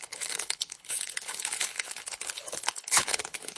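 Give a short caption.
Foil wrapper of a Pokémon trading card booster pack being crinkled and torn open by hand: a dense run of sharp crackles and rips.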